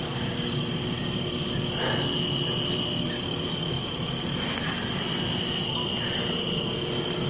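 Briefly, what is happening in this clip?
Steady chorus of crickets and other insects: a dense high-pitched trill.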